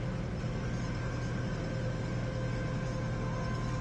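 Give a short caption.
New Holland T4.75 tractor's four-cylinder diesel engine running steadily, heard from inside the cab.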